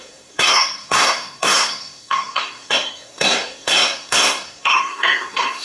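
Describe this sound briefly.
Hand hammer striking red-hot steel on a JHM anvil, with the anvil ringing after each blow, while the ears of a forged bulldog bottle opener are bent over.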